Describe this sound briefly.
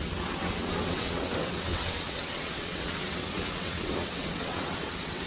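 Steady, loud spraying hiss of a car-washing jet working on the car, with a faint steady low hum beneath.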